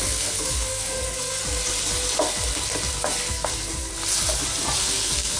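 Chicken tikka pieces and vegetables sizzling in a wok of spiced sauce while a wooden spatula stirs them, with a steady frying hiss and a few sharp knocks of the spatula against the pan.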